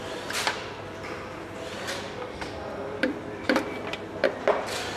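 Sharp metallic clicks and knocks from a piston ring compressor being worked against a V8 cylinder block while a piston is fitted into its bore: four or five clicks in the second half, the loudest near the end, after some soft handling swishes.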